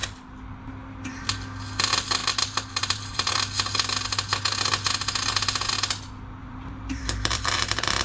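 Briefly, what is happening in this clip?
MIG welding arc on steel crackling in three runs.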